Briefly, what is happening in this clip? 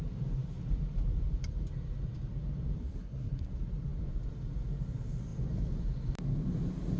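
Car cabin noise while driving on a wet road: a steady low rumble of engine and tyres, heard from inside the car.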